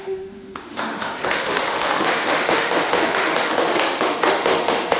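Audience applauding, starting about a second in and building to a steady round of clapping.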